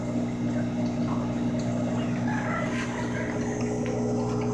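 Aquarium equipment running: a steady low hum with faint water bubbling and trickling from the tank's filter.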